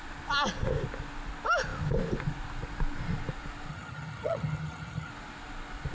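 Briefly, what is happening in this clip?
Water sloshing and splashing around a spearfisher floating at the sea surface between dives.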